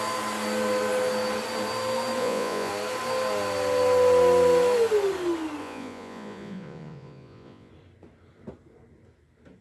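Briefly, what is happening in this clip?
Bagless upright vacuum cleaner running on carpet with a steady motor whine, getting louder as it comes close.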